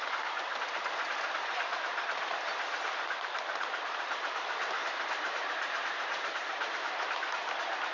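Miniature ride-on railway train running along its track: a steady rattling clatter of the small cars and wheels, with many fast, fine clicks.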